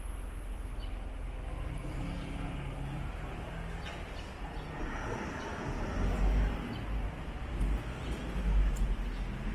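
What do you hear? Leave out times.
City street ambience with car traffic going by and a steady low rumble.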